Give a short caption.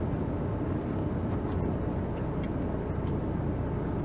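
Car running through town, heard from inside the cabin: a steady low engine hum and road noise.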